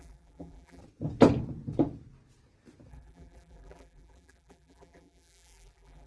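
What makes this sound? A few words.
hammer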